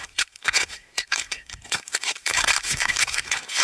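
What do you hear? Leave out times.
Digging into rocky, gravelly soil.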